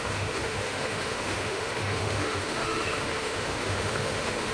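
Chicken in yogurt-masala gravy bubbling and sizzling in a non-stick pan over a high gas flame: a steady hiss with a low hum underneath.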